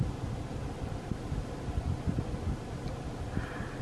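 Low, uneven rumble of background noise inside a car cabin, with irregular soft low thuds.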